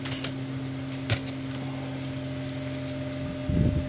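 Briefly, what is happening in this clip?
Steady electrical hum with a few light clicks and taps from small phone parts being handled on a workbench.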